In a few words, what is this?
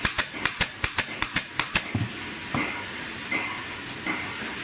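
staple gun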